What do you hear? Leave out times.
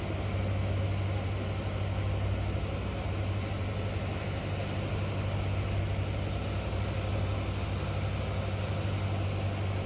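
Steady low drone of a ship's engine running.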